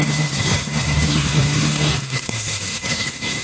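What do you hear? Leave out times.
Stick-welding arc crackling and hissing steadily as the electrode burns.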